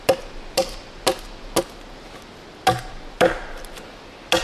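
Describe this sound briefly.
Axe blows chopping into a wooden pole.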